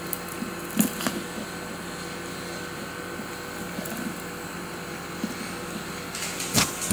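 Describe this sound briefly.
Steady mechanical hum.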